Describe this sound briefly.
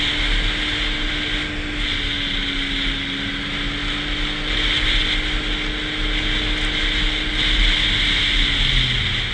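Arctic Cat snowmobile engine running at a steady cruise, its pitch drifting gently up and down with small throttle changes.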